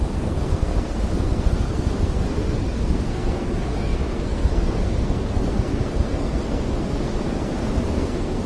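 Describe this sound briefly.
Steady, crackling low rumble of a distant Falcon 9 rocket's nine Merlin 1D first-stage engines as it climbs.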